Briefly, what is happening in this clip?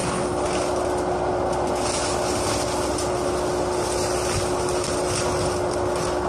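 Menzi Muck walking excavator running steadily while working a hydraulic flail mower head through ditch vegetation.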